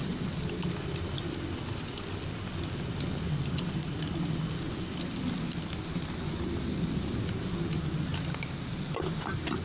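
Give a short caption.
Scattered light clicks and knocks of hands handling things.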